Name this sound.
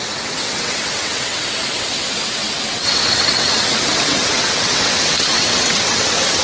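stream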